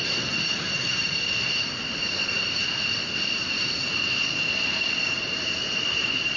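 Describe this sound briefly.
F-16 fighter's single turbofan engine at low power during taxi: a steady, high-pitched whine over a rushing jet noise.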